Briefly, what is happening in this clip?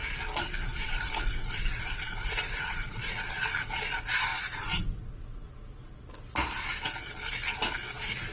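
A utensil stirring milk, sugar and semolina in a stainless steel saucepan, scraping steadily around the metal pot as the pudding heats towards the boil, with a couple of short pauses.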